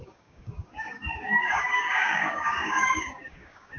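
A rooster crowing once, faintly, a single drawn-out call of about two seconds starting about a second in.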